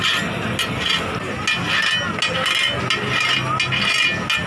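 Metal scraper working across a hot flat griddle of crispy butter pancakes: a rapid, irregular run of scrapes and clicks of metal on metal, over a low steady background hum.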